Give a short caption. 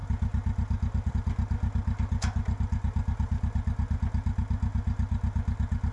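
Engine of a John Deere Gator utility vehicle running steadily with an even low throb, while it pulls the sawmill trailer.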